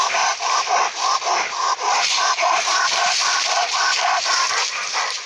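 Coonhounds worrying a raccoon they have pinned, biting and shaking it. A quick, regular sound comes about three times a second and fades near the end.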